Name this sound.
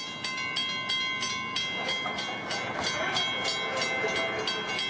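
train horn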